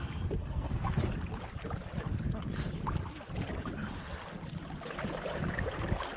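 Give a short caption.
Wind on the microphone and water around a boat.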